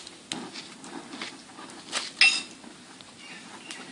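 Small steel spoon clinking against a metal bowl while chilli powder is tipped in: a few light knocks, then one sharp ringing clink about two and a half seconds in.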